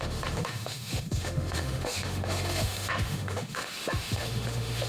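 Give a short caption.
Minced meat sizzling in a wok while a metal ladle stirs and breaks it up, scraping and tapping against the pan in quick repeated strokes.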